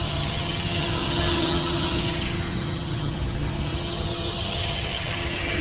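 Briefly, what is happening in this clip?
Tarot 500 electric RC helicopter spooling up.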